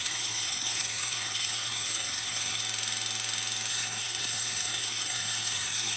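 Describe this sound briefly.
Vintage Singer sewing machine's motor winding a bobbin.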